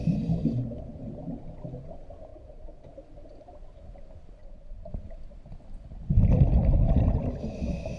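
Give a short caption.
Scuba diver breathing underwater through a regulator: loud gurgling bursts of exhaled bubbles alternating with the hiss of the regulator on each breath, repeating several times.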